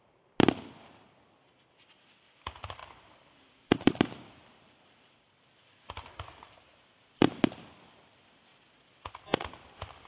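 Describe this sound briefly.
Aerial firework shells bursting in quick succession.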